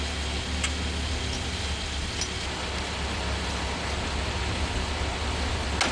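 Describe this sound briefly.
Linde hydrostatic forklift's engine idling steadily with a low hum.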